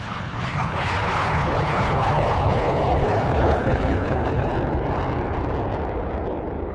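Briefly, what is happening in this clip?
JASDF F-15DJ Eagle's twin turbofans running on afterburner through a takeoff and climb, a very loud roar.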